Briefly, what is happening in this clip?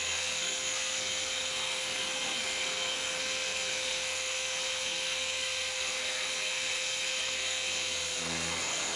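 Onboard sound of a 500-size RC helicopter in flight: a steady high whine from its motor and gears over rotor noise.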